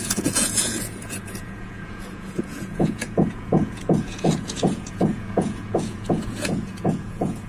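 Kitchen knife sawing back and forth through a baked oat brownie in a ceramic dish, a steady rasping stroke about three times a second that starts about two and a half seconds in. Before that, a brief rustle of the dish and knife being handled.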